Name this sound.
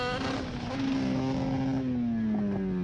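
snowmobile engine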